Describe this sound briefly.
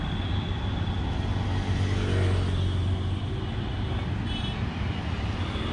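Road traffic on a multi-lane city road: a steady wash of car engine and tyre noise with a low rumble.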